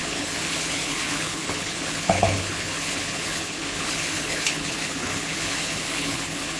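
Potato curry sizzling in a non-stick pot while a wooden spoon stirs it, a steady hiss, with one brief louder sound about two seconds in.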